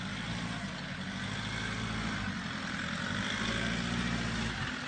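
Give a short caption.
Nissan Patrol's 3.0-litre ZD30 four-cylinder turbo-diesel engine running at low revs as the 4x4 crawls over rock, growing steadily louder as it draws close.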